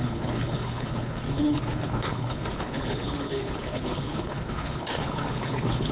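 Pot of vegetable stew bubbling in a metal pot, with a utensil knocking sharply against the pot twice, about two and five seconds in.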